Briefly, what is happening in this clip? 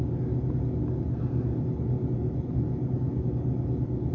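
Steady low background hum of the room.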